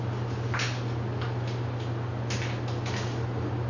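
Steady low hum with a few brief, soft rustling noises.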